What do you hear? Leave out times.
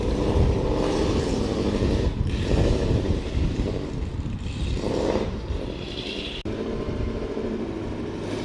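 A loud car engine revving and accelerating hard.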